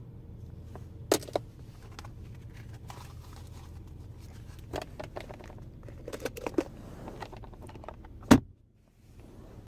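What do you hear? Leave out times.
Disposable lighters flicked several times: sharp, scattered clicks of the spark wheel and lid, over a steady low hum inside the car cabin.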